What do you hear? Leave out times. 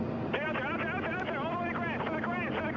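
Race car engines running.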